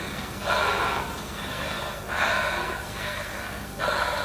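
A woman breathing hard during a leg workout: three long, forceful breaths about a second and a half apart.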